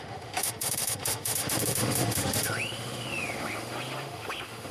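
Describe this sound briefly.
Motorcycle engine running.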